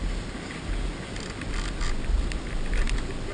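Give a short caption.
Wind buffeting the camera microphone in uneven low gusts, with faint short chirps here and there.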